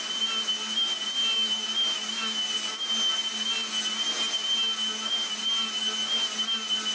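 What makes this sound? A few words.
router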